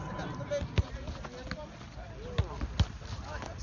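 Soccer ball being kicked on grass: sharp thuds about a second in, then twice close together near the end, with faint children's voices behind.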